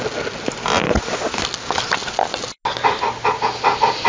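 Handling noise with a few sharp clicks and knocks, the loudest about a second in. After a brief dropout just under three seconds in, a dog pants rapidly and evenly, about five breaths a second.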